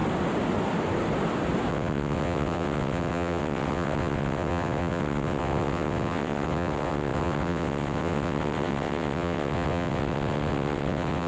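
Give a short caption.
Fast mountain creek rushing over rocks through whitewater riffles: a steady, unbroken rush of water.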